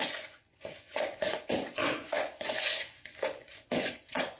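Raw cubed chicken being mixed by hand with a wet marinade in a plastic bowl: a quick, uneven series of wet slaps and squelches, about three a second.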